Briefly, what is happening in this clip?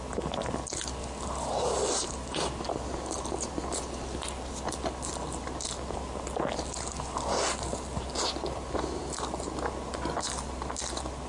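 Close-miked eating of soft, cream-layered matcha crêpe cake: wet chewing.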